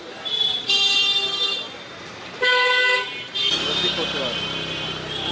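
Vehicle horns honking in street traffic: a blast of about a second starting about half a second in, then a shorter one near the middle. After them come a low motor hum and voices.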